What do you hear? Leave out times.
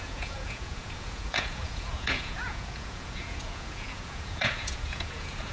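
Rattan sword blows landing on shields and armour in SCA armoured-combat sparring: about six sharp cracks at uneven intervals.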